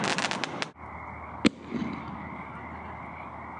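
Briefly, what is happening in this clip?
Aerial ball shells bursting.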